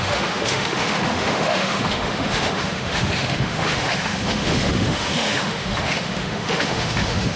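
Wind buffeting the microphone over open sea, with a steady low hum underneath.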